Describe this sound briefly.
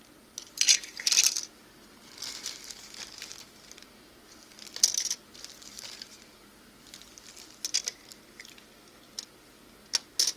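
Plastic model kit parts being handled and set down on a wooden table: a string of sharp clicks and taps.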